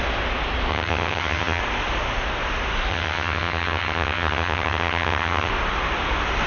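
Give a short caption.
Twin Rolls-Royce Trent 700 turbofans of an Airbus A330-300 running at takeoff thrust during the takeoff roll. The noise is a loud, steady rush with a deep rumble and eases slightly as the jet moves away.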